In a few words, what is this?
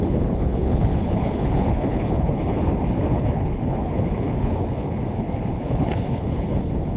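wind noise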